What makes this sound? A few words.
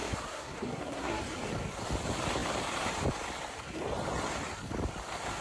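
skis on snow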